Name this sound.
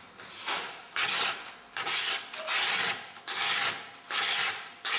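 card scraper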